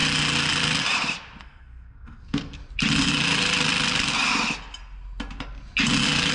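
Cordless impact driver with a star (Torx) bit running in three bursts, each a second or two long, backing out the screws that hold a brake rotor to its wheel hub. A few faint clicks come between the bursts.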